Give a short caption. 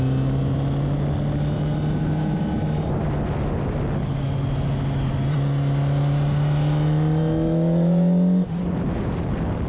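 Honda CBR954RR race bike's inline-four engine heard onboard on a circuit lap, its pitch rising again and again under hard acceleration.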